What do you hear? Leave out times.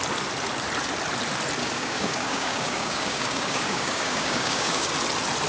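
Small rocky mountain stream, swollen after heavy rain, rushing and splashing over stones and little cascades in a steady wash of water. It grows somewhat louder in the latter part.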